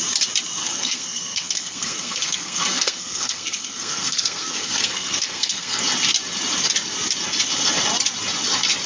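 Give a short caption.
Old diesel engine running steadily, driving a large band saw, with rapid knocking and a constant high hiss from the running blade. The blade is cutting through a log, throwing sawdust.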